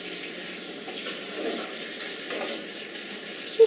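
Steady hissing background noise, with a short voice-like sound just before the end.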